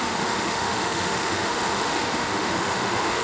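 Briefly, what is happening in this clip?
Truck-mounted borewell drilling rig running flat out while drilling into rock: a loud, steady machine drone from its engine and air compressor, with a constant high whine over a low hum.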